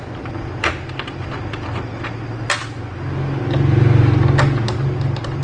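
Chef's EH-DIH2000A induction cooktop switched on for testing: a steady low hum, most likely its cooling fan, that swells about three seconds in, with sharp clicks every second or two. The repairer suspects its power supply is putting out too little voltage.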